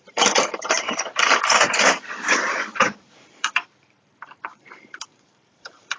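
Metal tools clattering while a drawer is rummaged, with one sharp clack a little past one and a half seconds in. About halfway through this stops and gives way to sparse, faint ticks of a screwdriver working at a screw in the oscilloscope's rear foot.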